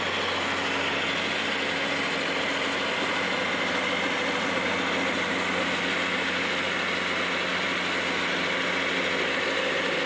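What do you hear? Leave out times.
Kubota B3030 compact tractor's three-cylinder diesel engine running steadily under load, with the whir of its front-mounted snowblower's auger and impeller as it throws deep snow.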